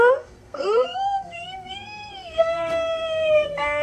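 Four-month-old baby vocalizing: a short rising squeal at the start, then one long high-pitched squeal that rises and then holds for about three seconds.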